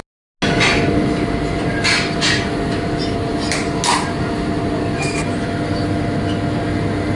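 A flute tune breaks off at the very start, followed by a moment of dead silence. Then comes a steady indoor background hum with a few faint, scattered clicks and knocks.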